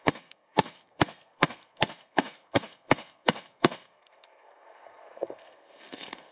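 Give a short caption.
Semi-automatic pistol firing a string of about thirteen shots.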